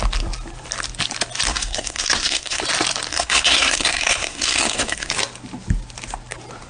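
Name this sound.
card pack wrapper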